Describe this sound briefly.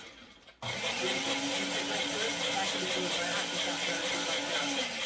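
Single-serve push-down blender running with blueberries and blueberry vodka in the cup.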